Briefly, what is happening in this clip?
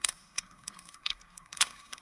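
Small dry twigs snapped by hand as kindling for a campfire: a series of sharp, irregular cracks.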